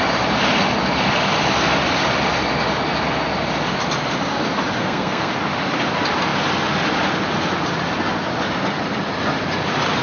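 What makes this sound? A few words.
locomotive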